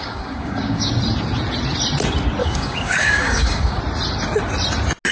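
A single sharp crack about two seconds in as a raw egg's shell breaks under a flexed biceps, over faint bird chirps.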